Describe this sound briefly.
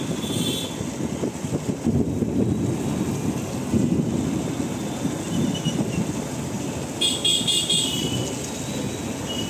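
Motorcycle riding slowly through street traffic: a steady engine and road rumble.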